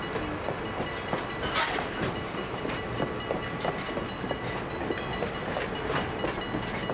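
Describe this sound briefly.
Railroad passenger coaches rolling past over a grade crossing, their steel wheels clacking over rail joints and the crossing.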